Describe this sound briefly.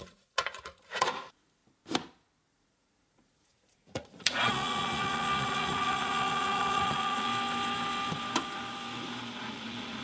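A few clicks and knocks.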